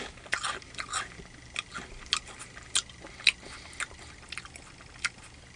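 A person chewing a crisp shrimp-and-squid cracker stick: an irregular run of short, sharp crunches as the puffed cracker breaks up in the mouth.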